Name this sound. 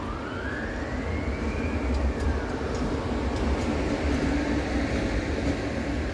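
siren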